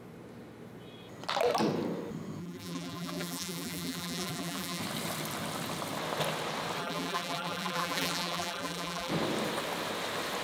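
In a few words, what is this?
deep frying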